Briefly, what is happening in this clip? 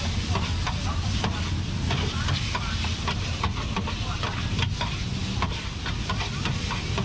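Busy food-market din: many quick clicks and clatters like utensils and dishes, over a constant low rumble and hiss, with faint voices.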